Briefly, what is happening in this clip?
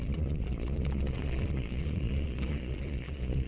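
Mountain bike riding a dirt singletrack, with wind rumbling on the microphone over the bike's tyres and frame rattling on the trail.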